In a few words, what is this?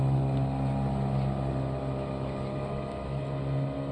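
outboard motor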